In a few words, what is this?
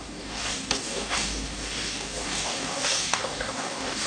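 frying pan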